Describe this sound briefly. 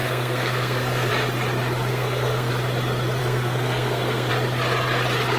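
Truck-mounted borewell drilling rig running steadily under load.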